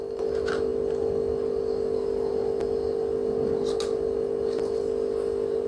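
A steady low hum with a few faint, light clicks as cardboard lids are set onto foil food containers, one right at the start, one about half a second in and one about three and a half seconds in.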